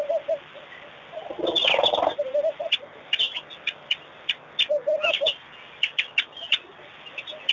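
Birds calling: short low phrases of several notes near the start and again about four and a half seconds in, over a scatter of short high chirps. A brief, louder rush of noise comes around one and a half seconds in.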